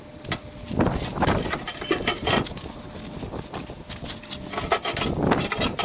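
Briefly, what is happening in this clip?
Steel parts of a smoker cabinet being handled and set back into place: irregular metal clanks, knocks and scrapes.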